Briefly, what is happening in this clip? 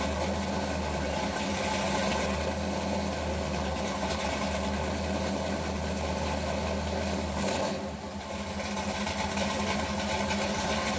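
Modified 1966 Chevrolet Chevy II Nova's engine idling steadily through its exhaust.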